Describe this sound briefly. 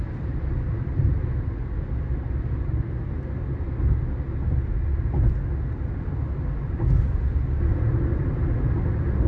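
A car driving on the road: a steady low rumble of tyre and engine noise.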